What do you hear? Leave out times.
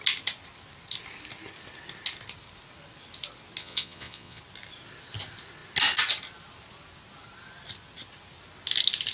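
Scattered handling sounds of paper basket-weaving: a craft knife cutting rolled paper tubes.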